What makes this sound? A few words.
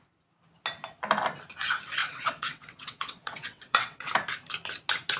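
spoon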